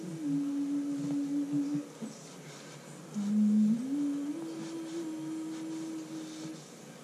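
A woman humming a slow tune in long held notes that step up and down, with a short break a little past two seconds in. She hums to calm the cats.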